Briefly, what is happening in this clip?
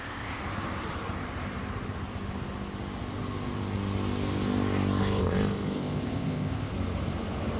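Busy street traffic with a steady background of engines.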